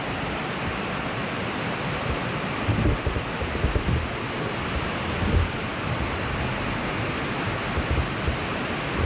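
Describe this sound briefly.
Steady rushing of a 25-metre waterfall, with a few low bumps of wind on the microphone.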